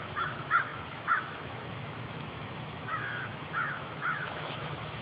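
A bird calling: four short calls in quick succession in the first second and a half, then three more about three seconds in.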